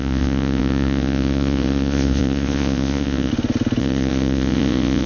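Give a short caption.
A Husqvarna FE 250 enduro motorcycle's single-cylinder four-stroke engine running at low to middle revs, its pitch rising and falling as the throttle is worked over rough ground. Short knocks from the bike over rocks are scattered through.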